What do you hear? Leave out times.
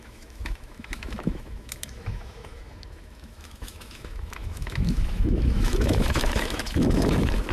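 Yeti SB6c mountain bike riding down a rocky dirt trail.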